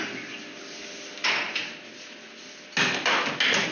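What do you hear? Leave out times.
Metal morgue cold-storage drawers and doors being slid and shut: sliding rumbles with a series of separate metallic knocks and clunks.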